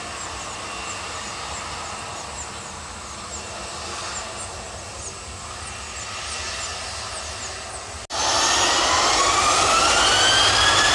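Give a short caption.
Boeing 737-800's CFM56-7B jet engines running at taxi power with a steady high whine.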